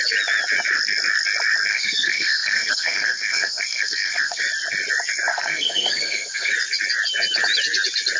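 A steady chorus of frogs and insects, a continuous pulsing trill, with short swooping chirps repeated over it and a quick run of high ticks near the end.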